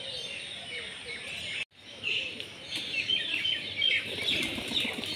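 Many small birds chirping at once in a busy chorus. The sound cuts out briefly about one and a half seconds in, and pigeon wings flap near the end.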